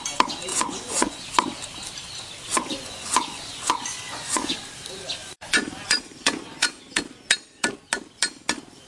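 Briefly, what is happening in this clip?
Steel cleaver chopping on a round wooden chopping block.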